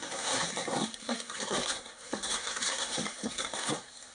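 Cosmetics packaging crinkling and rustling in irregular bursts as products are rummaged through by hand. It dies away shortly before the end.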